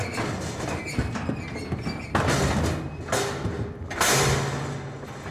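Steel cattle squeeze chute clanging as its lever-worked gates and bars are slammed shut on a calf. There are three loud metallic clangs, each ringing on: the first about two and a half seconds in, then one a second later, and the loudest just after four seconds.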